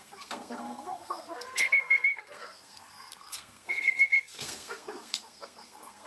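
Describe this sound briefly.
A flock of gamefowl hens clucking and calling on and off, with four short, loud, high-pitched calls standing out.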